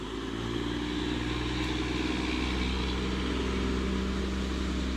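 Engine of a self-propelled railway track-inspection vehicle running as it rolls past close by. It makes a steady low drone that grows a little louder in the first second and then holds even.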